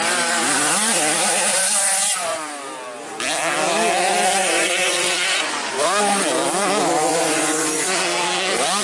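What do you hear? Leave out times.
Small two-stroke motocross engines of 65cc minibikes racing, with a buzzing note whose revs rise and fall again and again through the gears.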